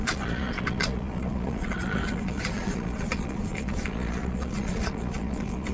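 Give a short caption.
Scattered small clicks and taps as a small screwdriver works out screws on an HO-scale Rivarossi Big Boy model locomotive and the model and tools are handled.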